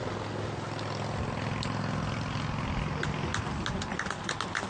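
Scattered sharp hand claps from spectators, starting about three seconds in and coming faster near the end, over a steady low hum.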